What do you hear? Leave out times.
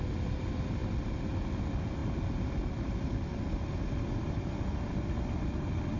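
F/A-18 Hornet jet engines and rushing air heard from outside the jet in formation flight: a steady, loud roar. Under the roar a faint whine slowly falls in pitch.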